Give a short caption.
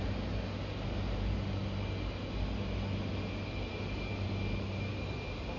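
Electric multiple-unit passenger train pulling slowly into a station platform over a steady low hum and rumble.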